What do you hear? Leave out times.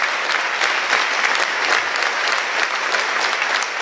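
Theatre audience applauding.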